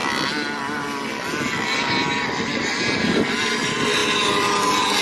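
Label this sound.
RC boat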